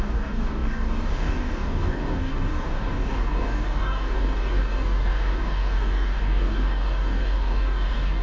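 Diesel locomotive standing at the head of a passenger train with its engine idling: a steady, loud low drone with a faint, even high whine over it.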